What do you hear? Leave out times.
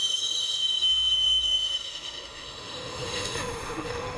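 A 3.8 mm twist drill in a drill press cutting through a steel plate, the bit squealing with a high-pitched whine. There are three long squeals, each stepping down in pitch as the cut goes on, separated by short pauses with a few knocks.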